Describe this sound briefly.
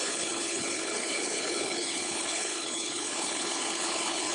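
Piranha PVC-4005 12-volt car hand vacuum running steadily with a constant motor whine, its crevice nozzle sucking at grit and dirt on a rubber floor mat.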